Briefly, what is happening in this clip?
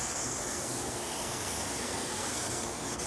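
Iwata LDX gravity-feed spray gun at about 20 PSI hissing as it sprays sealer, over the steady running of the spray booth's ventilation fans. The gun's high hiss comes and goes with each pass and trigger pull.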